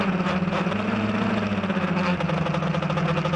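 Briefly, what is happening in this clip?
Quadcopter drone's electric motors and propellers buzzing steadily, heard from a camera mounted right under the craft.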